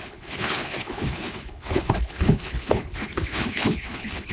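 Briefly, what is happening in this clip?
Woven plastic sack rustling and scrunching in irregular crackles as hands knead and rub the grated cassava inside it, working the starch out of the mass.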